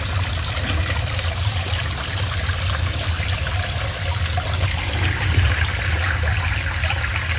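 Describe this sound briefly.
Small stream trickling steadily over a little natural weir into a pool, a faint, even running-water sound.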